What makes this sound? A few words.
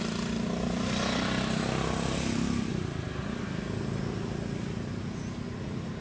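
vehicle engine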